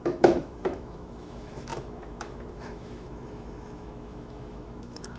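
Metal clunks and clicks as a bottomless portafilter is fitted and twisted into the group head of a Breville Barista Express, the loudest a little under half a second in, followed by a few lighter knocks, over a faint steady hum.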